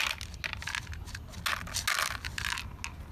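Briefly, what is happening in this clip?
Dry cat kibble poured from a plastic cup into a plastic feeding tray.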